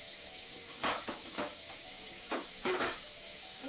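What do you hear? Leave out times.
Food sizzling in a frying pan, a steady hiss, with about six short clinks and knocks of dishes and utensils.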